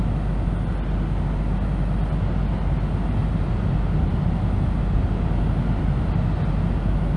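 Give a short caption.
Steady deep brown noise, a continuous low rushing hiss with no rise and fall.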